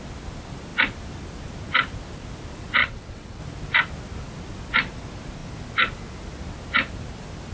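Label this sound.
clock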